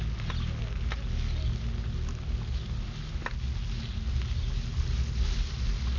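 Steady low rumble of a vehicle moving along a rough dirt road, with wind noise on the microphone and a couple of short knocks.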